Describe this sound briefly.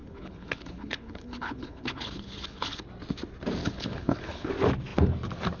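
Pages of a ring binder being turned and handled: paper rustling with a run of short sharp clicks and knocks.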